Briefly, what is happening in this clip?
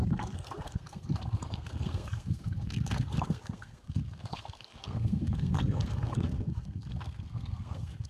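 Kayak being paddled: paddle blades dipping, splashing and dripping, with water lapping at the hull. Gusts of wind rumble on the microphone now and then.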